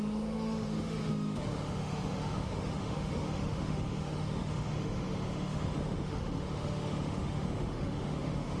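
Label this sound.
motorcycle engine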